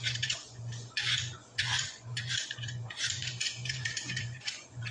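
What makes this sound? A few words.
peeling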